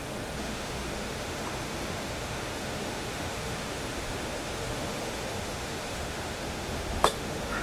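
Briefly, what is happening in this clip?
Steady outdoor background hiss.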